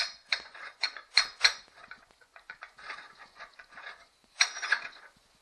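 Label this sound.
steel rod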